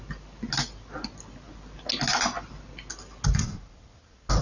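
A few faint computer clicks, single ones about a second apart and a short cluster of several about two seconds in, against near silence.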